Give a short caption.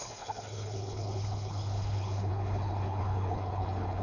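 Citroën DS3 Racing's turbocharged 1.6 THP four-cylinder engine, fitted with a Mamba K04 hybrid turbo, running.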